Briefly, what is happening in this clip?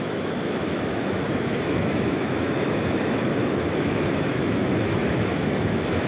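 Ocean surf breaking and washing up the sand: a steady rushing wash that slowly swells and eases.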